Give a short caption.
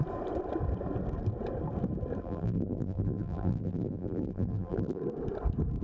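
Muffled underwater sound picked up by a camera submerged in the sea: a steady low rumble with a droning hum running under it.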